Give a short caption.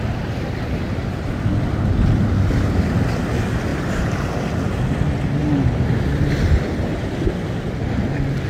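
Sea waves washing and breaking over shoreline rocks, a steady surf noise that swells and eases, with wind buffeting the microphone.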